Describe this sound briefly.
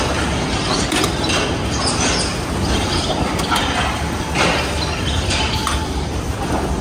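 Dairy cowshed background noise: scattered sharp clicks and knocks among cattle, with short rustling noises.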